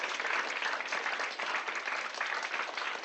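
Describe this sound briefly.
Audience applauding, many hands clapping together.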